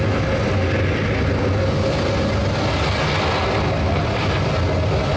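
Storm soundtrack of a real-time ocean-wave simulation, played loud over a hall's loudspeakers: a steady rush of gale wind and heavy sea over a low droning hum.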